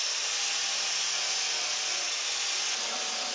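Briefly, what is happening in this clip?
Electric angle grinder grinding the steel body tub of a 1943 Willys MB, smoothing down welds, with a steady high grinding noise.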